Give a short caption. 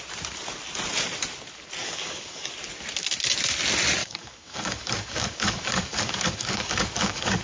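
Rusty, unoiled hand chainsaw (pocket chain saw) rasping back and forth through a branch in quick strokes, with twigs and leaves rustling.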